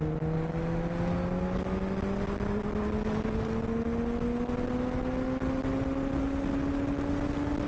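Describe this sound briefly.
Kawasaki Z1000 inline-four through an Arrow aftermarket exhaust, pulling away under acceleration.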